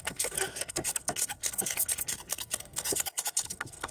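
Ratchet wrench with a socket on a spark plug, its pawl clicking quickly and unevenly as the handle is worked back and forth. The plug is stuck tight, which the mechanic takes for rust seizing it in place.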